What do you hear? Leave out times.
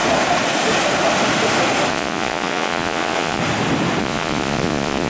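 Ocean surf washing up a sandy beach: a steady wash of breaking waves and foam.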